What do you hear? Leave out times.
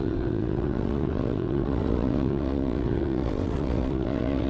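Kawasaki KLX110L pit bike's small four-stroke single-cylinder engine running under way, its revs rising and falling as it is ridden.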